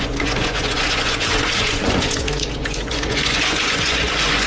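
Plastic food containers and snack packages rattling and clicking as they are rummaged through on a shelf, a dense run of small clicks and crinkles.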